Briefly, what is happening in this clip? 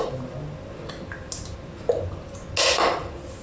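A few scattered light clicks and taps from handling small items.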